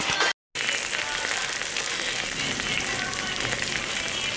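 Meat baked French-style under zucchini, tomato and cheese, sizzling in its glass baking dish straight out of the oven: a steady hiss with faint crackles, after a brief dropout about half a second in.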